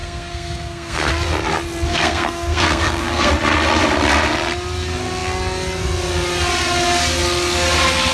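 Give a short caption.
Electric radio-controlled helicopter (Goblin 570 Sport, Xnova brushless motor on 6S) in flight. Its motor and drivetrain give a steady whine, and the rotor-blade noise swells loudly several times as it manoeuvres.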